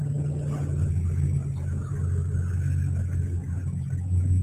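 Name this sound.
vehicle engine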